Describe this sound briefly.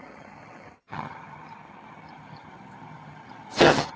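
A motor vehicle driving past on the road.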